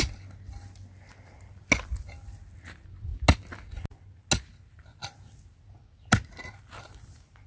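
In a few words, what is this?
hand tool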